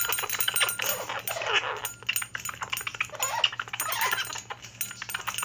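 A small metal cage-toy bell jangling rapidly as a blue-crowned conure bites and works it with its beak, with several short conure calls in between.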